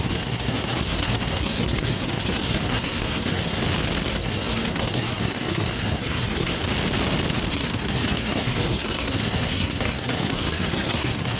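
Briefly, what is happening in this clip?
Steady rush of airflow and engine noise from a Tecnam P2002 Sierra light aircraft descending on approach to land, heard through a camera mounted outside under the wing, so wind on the microphone dominates.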